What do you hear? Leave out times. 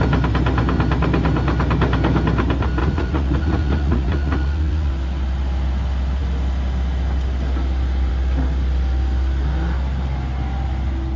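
2012 Komatsu PC78US-8 excavator's diesel engine running steadily while the machine swings and works its boom and arm.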